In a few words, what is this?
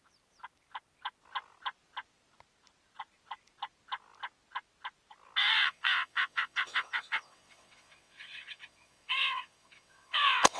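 duck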